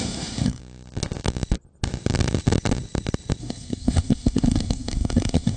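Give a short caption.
Crackling, thumping noise on the camcorder's microphone.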